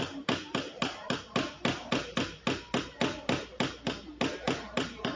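Small hammer driving nails into a wooden planter-box kit: quick, even strikes about four a second that stop near the end.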